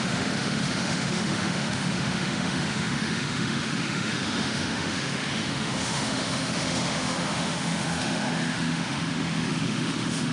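Steady low rumble with an even hiss, the kind of background made by distant road traffic, with a few faint ticks near the end.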